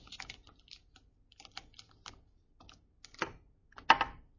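Sterile peel-pack of a 30 cc syringe being handled and peeled open: light crackling of the plastic-and-paper wrapper, with two louder rips of the peel seam about three and a half and four seconds in, the second the loudest.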